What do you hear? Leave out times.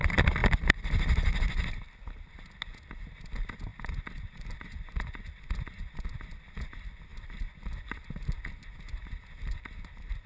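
Handling rumble from a GoPro camera harnessed to a golden retriever as the dog moves: a steady low rumble with many small irregular knocks and rubs from the mount and the dog's body.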